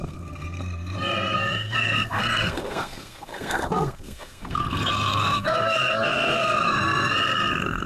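Loud animal calls: a string of short calls, then one long drawn-out call from about four and a half seconds in until near the end.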